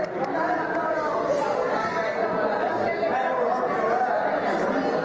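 Many voices talking at once in a large, reverberant hall: steady crowd chatter.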